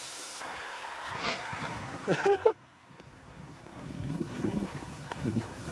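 Plastic sled sliding down a snowy slope: a steady rushing hiss of snow and wind for about three seconds, with a brief child's cry near the end of the run. It then drops away suddenly to a softer crunching in the snow.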